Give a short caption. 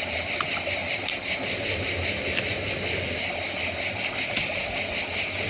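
Steady high-pitched buzzing of an insect chorus on a summer riverbank, with a few sharp snaps and clicks as sticks and the metal hobo stove are handled.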